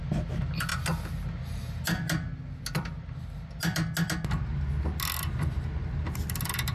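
Torque wrench and socket ratchet working on the bolts of the Tesla's rear adjustable toe arm: sharp metallic clicks, several in quick pairs and short runs, with a brief ratcheting rasp about four and a half seconds in, over a steady low hum.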